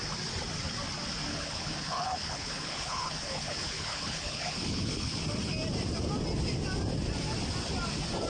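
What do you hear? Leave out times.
Wind rumbling on the microphone over a steady hiss while moving across floodwater.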